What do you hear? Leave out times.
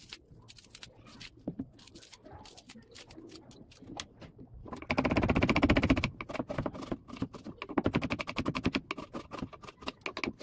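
Hot oil crackling and spitting in an aluminium pressure cooker on a gas stove: a dense, irregular run of sharp pops that swells and fades in spells.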